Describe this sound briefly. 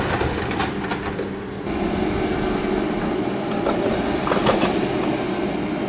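John Deere 160G excavator running steadily under load as it tears into a cinder-block building.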